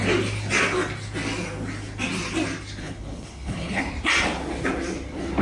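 Puppies play-fighting, giving a string of short barks and yips, loudest about half a second in and again midway, with one more shortly before the end.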